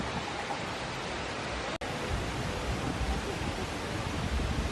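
Steady rushing of man-made waterfalls pouring off the floating-mountain rockwork. The sound cuts out for an instant about two seconds in, and a low rumble joins it in the second half.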